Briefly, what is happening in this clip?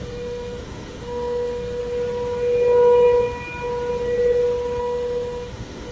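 American Signal T-128 outdoor warning siren sounding a steady tone for a tornado warning test, faint and distant.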